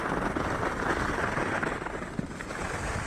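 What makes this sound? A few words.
skis on snow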